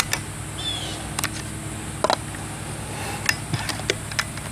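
Short mechanical clicks from handling an FX Wildcat MK2 Compact .25 PCP air rifle on the bench: a quick pair near the start, a sharper snap about two seconds in, and a few lighter clicks near the end. A bird chirps once near the start.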